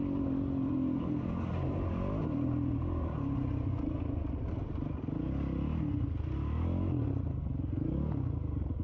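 Honda 450X single-cylinder four-stroke dirt bike engine under way, its pitch rising and falling again and again as the throttle is worked.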